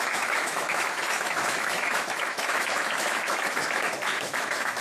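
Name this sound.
applause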